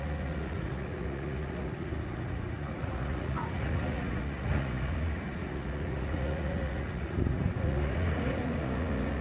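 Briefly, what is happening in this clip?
Manitou MT1440 telehandler's diesel engine running under hydraulic work, its pitch rising and falling as the boom is brought in and the stabiliser legs are lifted.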